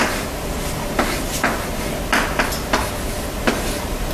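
Chalk striking a blackboard while an expression is written: a series of short, sharp, irregular taps, with the loudest knock near the end.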